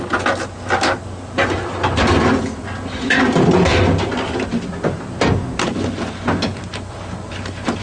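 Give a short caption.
Rummaging through an office desk drawer: objects shuffled and clattering, with a string of irregular knocks and clicks as the drawer is worked and shut.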